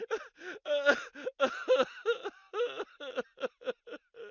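A man's short, repeated moaning cries and gasps, a few each second with the pitch bending up and down, from the burning in his mouth after eating an extremely hot chili chip.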